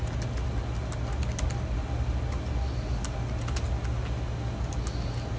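Computer keyboard keys clicking in irregular runs as someone types, over a steady low hum.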